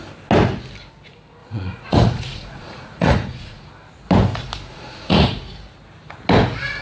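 A series of about eight heavy thuds, roughly one a second, each sharp at the start and dying away quickly, like repeated blows of a tool.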